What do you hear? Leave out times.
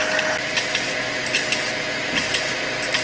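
3D printer's stepper-driven extruders, a Bondtech BMG and an E3D Titan, rapidly retracting and re-feeding filament in a retraction torture test.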